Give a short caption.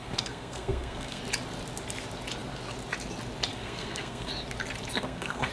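Close-miked chewing and biting of pizza slices topped with pulled pork and bacon: wet mouth smacks and small crunches scattered throughout.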